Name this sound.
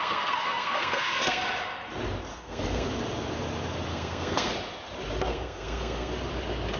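car engine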